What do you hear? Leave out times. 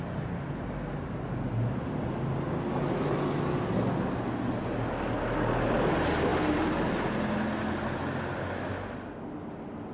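Street noise dominated by a modern articulated tram rolling past close by on its rails.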